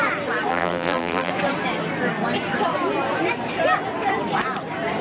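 Several people talking at once: a steady babble of overlapping voices, none of them clear.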